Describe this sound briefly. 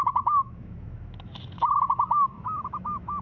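Zebra dove (perkutut) cooing.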